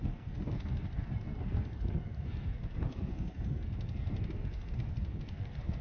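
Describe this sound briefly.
Mountain bike being ridden along a dirt trail: a steady low wind rumble on the microphone with frequent small rattles and knocks from the bike over rough ground.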